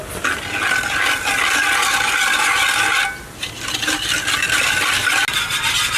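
Wire whisk beating watermelon juice with starch and sugar in a stainless steel bowl: rapid scraping and clinking of the wires against the metal, with the bowl ringing. The whisking breaks off briefly about halfway, then resumes.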